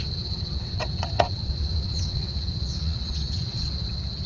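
Steady high-pitched insect trill over a low rumble, with a few light clicks and a sharper knock about a second in.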